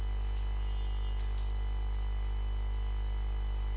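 Steady low electrical mains hum, with a faint steady high-pitched whine above it.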